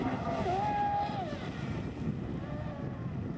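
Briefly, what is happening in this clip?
An electric RC speedboat with a 1550kv brushless motor running at speed over the water.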